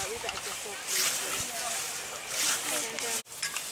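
A scythe blade swishing through long meadow grass with each mowing stroke, three strokes about a second and a half apart.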